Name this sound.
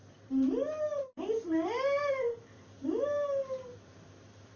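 cat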